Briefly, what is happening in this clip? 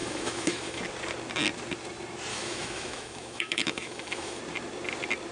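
Footsteps and camera handling noise.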